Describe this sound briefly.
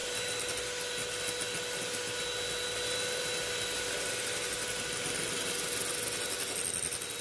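Electric hand mixer running steadily with a whine, its beaters whipping cream in a glass bowl.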